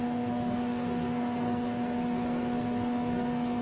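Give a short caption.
Union BFT 90 horizontal boring and milling machine running with a steady hum.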